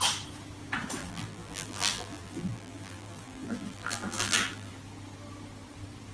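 A kitten's paws batting at a framed mirror: a scatter of short taps and rattles, several in quick succession, over a steady low hum.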